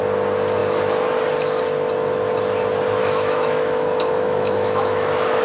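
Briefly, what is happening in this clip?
Steady hum on one pitch, with a few faint, light ticks over it.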